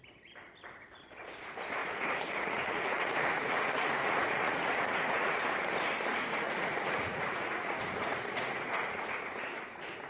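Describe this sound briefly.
Theatre audience applauding.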